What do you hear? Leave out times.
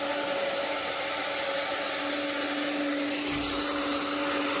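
Hand-held hair dryer blowing on damp hair, a steady rushing with a motor hum.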